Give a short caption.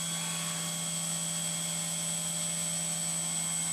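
CNC vertical mill running a 2 mm end mill under flood coolant, boring small holes in aluminium plate: a steady low hum with a constant high whine, and a few dull knocks along the way.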